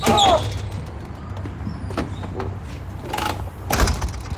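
A door opening with a short squeak at the start, followed by scattered knocks and handling noise, with a louder thump about four seconds in.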